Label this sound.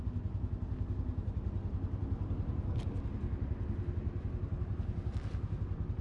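motorcycle engine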